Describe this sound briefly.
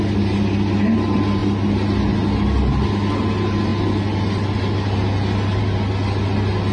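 Steady low mechanical hum.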